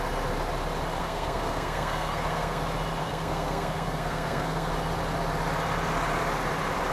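Heavy goods lorry's diesel engine running steadily at low revs, heard from inside the cab while the truck creeps slowly in reverse.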